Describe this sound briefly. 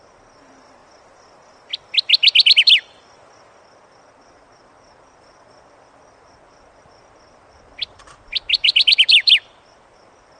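Kirtland's warbler singing.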